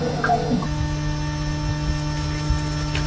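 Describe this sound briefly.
Steady low electrical hum.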